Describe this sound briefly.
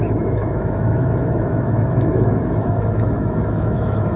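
Steady, unchanging mechanical hum: a low drone with a constant higher tone above it.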